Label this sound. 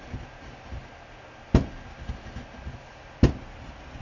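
tool on glass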